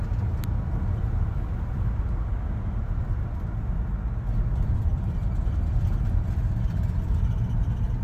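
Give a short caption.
A Ford 302 (5.0 L) V8 pulling a 1966 Ford F100 pickup along the road, heard from inside the cab as a steady low rumble with road noise.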